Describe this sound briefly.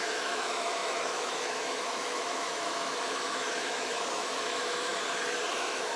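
Hand-held hair dryer running on its cool-air setting, blowing across wet acrylic paint on a canvas.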